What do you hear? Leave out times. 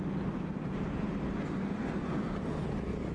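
Wind rushing over a handlebar-mounted action camera's microphone while cycling in traffic, mixed with the engines of nearby motorcycles and cars.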